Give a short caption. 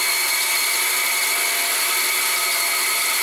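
Bandsaw running steadily while its blade slowly cuts through a wooden block held on a vacuum jig, with a steady whine. The vacuum pump holding the block to the jig runs at the same time.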